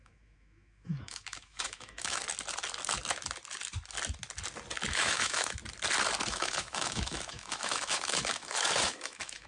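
Thin clear plastic packaging bag crinkling and rustling in the hands as it is opened and a small plastic tray is taken out. It starts about half a second in and goes on, irregular and close, until just before the end.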